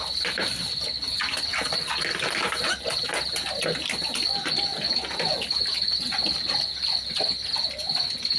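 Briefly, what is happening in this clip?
Piglets smacking and chewing at a feed bowl, with a cricket chirping in a steady high trill behind them. There are a few sharper knocks.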